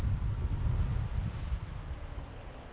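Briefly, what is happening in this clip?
Airflow buffeting an action camera's microphone on a selfie stick during a tandem paraglider flight.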